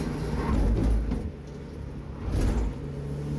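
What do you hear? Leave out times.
A turbocharged Mazda MX-5's engine heard from inside the cabin while driving on track.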